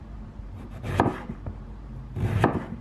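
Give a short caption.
Kitchen knife slicing a stripe-peeled aubergine into thick rounds on a wooden cutting board.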